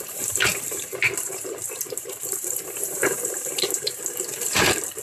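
Breaded pieces of fish deep-frying in a large pot of hot oil, just dropped in: a steady bubbling sizzle with scattered crackling pops.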